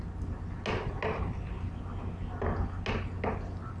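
Wooden spatula knocking and scraping against a frying pan while stirring onions sautéing in oil: about six short, sharp taps, coming in small groups roughly half a second apart.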